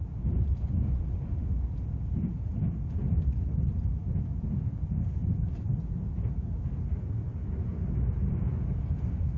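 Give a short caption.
Steady low rumble of an ITX-Saemaeul electric multiple-unit train running along the line, heard from inside the passenger cabin, with a few short clicks scattered through it.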